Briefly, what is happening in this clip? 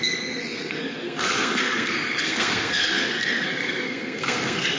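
Badminton hall sounds: court shoes squeaking on the playing mat, with thuds of footwork and shuttlecock hits, echoing through a large hall.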